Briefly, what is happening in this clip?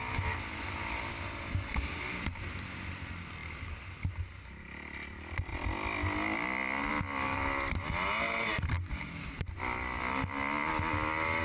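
Motocross bike engine revving up and down again and again as it is ridden around a dirt track, with sharp knocks and clatter from the bike over the bumps.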